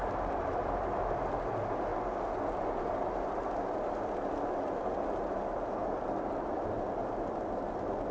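Steady rushing background noise of a nature soundscape, even and unchanging in level, with no distinct events in it.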